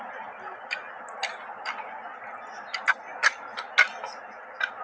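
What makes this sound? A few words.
drill rifle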